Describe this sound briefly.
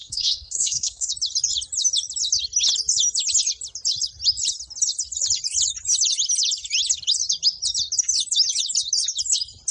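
A flock of saffron finches chirping constantly while feeding, many short high calls overlapping with no break.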